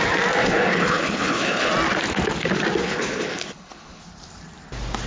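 Mountain-bike tyres rolling and crunching over a dirt forest trail as e-MTB riders pass close by, with a few sharp clicks and knocks from the bikes. The sound drops away about three and a half seconds in.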